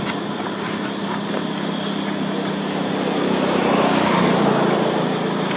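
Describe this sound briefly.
Steady low engine hum.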